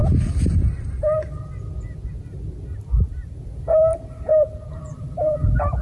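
Beagles baying on a rabbit's trail: about four long, drawn-out bawls at a steady pitch, one of them about a second in and the others in the second half. Wind rumbles on the microphone, and there is a single knock midway.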